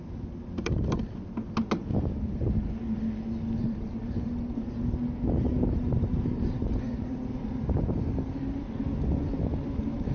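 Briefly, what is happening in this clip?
Wind buffeting the bike-mounted camera's microphone over the rumble of a bicycle rolling on paving tiles.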